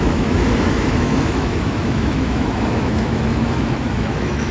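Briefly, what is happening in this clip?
Junction traffic of diesel buses and cars running and pulling away: a steady low engine rumble.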